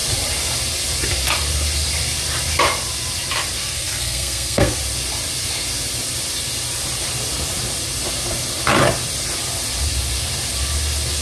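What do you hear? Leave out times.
Food sizzling and simmering in pots on a stovetop, a steady hiss, with a handful of short sharp knocks and clinks of dishes and utensils.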